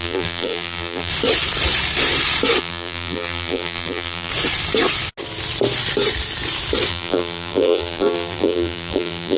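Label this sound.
stir-frying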